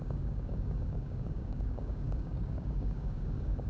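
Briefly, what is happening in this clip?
A car driving at steady speed, heard from inside the cabin: an even, low rumble of the engine and the road.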